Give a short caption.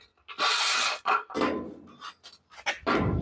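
Plastic cable drag chain being handled and laid against the sheet-metal side of a CNC plasma table: its links clack and rub on the steel in several separate bursts.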